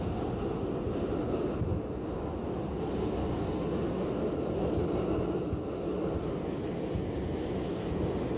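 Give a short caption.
New York City Subway Bombardier R142 train running, with a steady loud rumble of wheels on rail.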